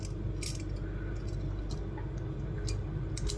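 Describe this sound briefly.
A few faint, scattered clicks of small plastic and metal parts being pressed into a plastic flip-key fob case by hand, over a steady low hum.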